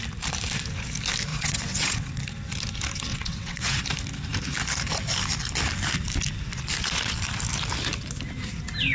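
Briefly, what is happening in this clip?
Thin plastic grafting strip crinkling and crackling in the fingers as it is stretched and wound tightly around a mango graft union, in irregular bursts of crackles.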